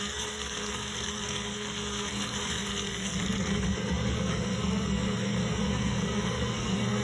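Personal bullet blender's motor running steadily, blending a thick smoothie of frozen banana, blueberries, yogurt, ice and almond milk in its upturned cup.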